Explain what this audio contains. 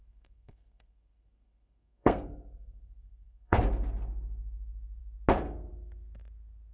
Sound effects > Other
Soft Sheet Metal Impacts
Tapping an old radiator heater made of thin pieces of sheet metal with my fist.
interaction, impact, medium-soft, Metal